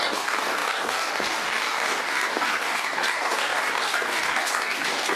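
An audience applauding, many people clapping at once in a steady, dense patter.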